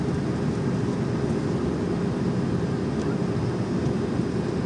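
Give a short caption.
Steady cabin noise inside an Airbus A330-300 taxiing on the ground: the engines at low taxi power give an even, unbroken drone with a held low hum.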